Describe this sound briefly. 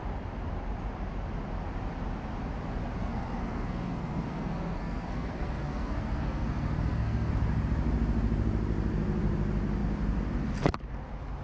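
Steady road-traffic rumble.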